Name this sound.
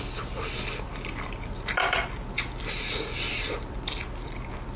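eating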